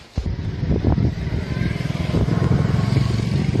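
A motor vehicle engine running nearby, a fast low pulsing that starts suddenly just under half a second in and holds steady.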